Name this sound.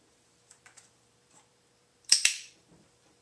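clicker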